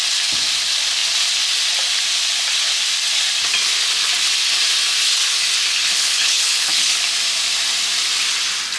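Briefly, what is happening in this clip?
Thin-sliced beef sizzling loudly in hot oil in a pan while it is stirred with chopsticks.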